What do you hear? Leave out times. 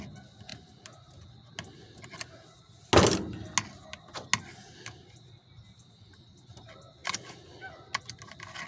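Screwdrivers and other hand tools clattering on a metal workbench as they are picked up and set down, a run of scattered clicks with a few louder knocks.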